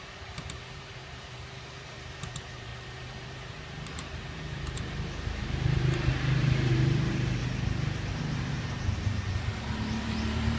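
Motor vehicle engine hum, faint at first and swelling louder from about five seconds in, then easing slightly, as a vehicle passes close by. A few faint clicks come in the first half.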